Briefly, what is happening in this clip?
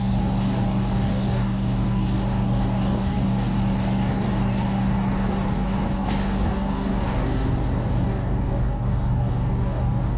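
LS-swapped GM V8 boat engine running steadily under way, its steady hum mixed with the rush of wind and water as the boat runs across the lake.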